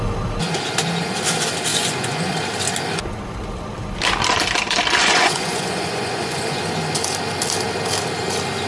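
Cheese being grated over a pan, a light scraping, then a loud crinkle of about a second as a plastic packet of roasted seaweed is handled and opened. After it come faint crisp crackles as dried nori sheets are torn over the pan.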